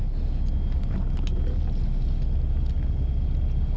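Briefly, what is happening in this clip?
Steady low rumble of the fishing boat's engine running.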